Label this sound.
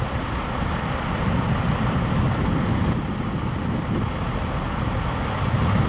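truck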